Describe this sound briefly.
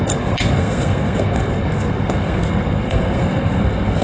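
A thin boning knife cutting meat from a hare saddle on a plastic cutting board: quiet slicing with a few sharp clicks and knocks of the blade against board and bone.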